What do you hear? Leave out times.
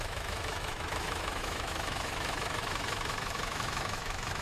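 Farm tractors' diesel engines running at low revs as a procession of tractors drives slowly past, one after another: a blue New Holland, an older white tractor and a green John Deere. The engine sound holds steady, swelling a little as each tractor comes close.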